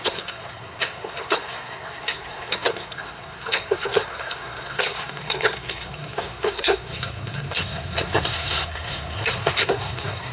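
Freshly pressed Cabernet Sauvignon wine running from a basket grape press into a plastic bucket lined with a straining bag: a trickle with irregular sharp drips and clicks.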